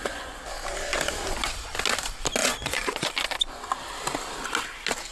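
Skateboard wheels rolling on smooth concrete, broken by several sharp wooden clacks of a board popping, landing and slapping the ground.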